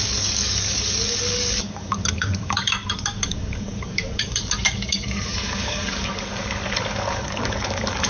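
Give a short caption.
Butter frying in a hot pan.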